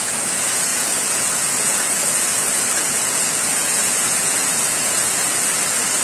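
Heavy rain pouring down in a steady, loud hiss, blended with the sizzle of sliced shallots and ginger frying in hot oil in a wok.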